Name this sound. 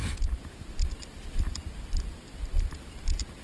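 footsteps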